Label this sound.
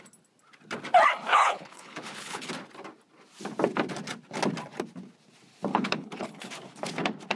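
dog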